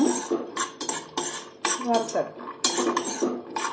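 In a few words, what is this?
pan stirring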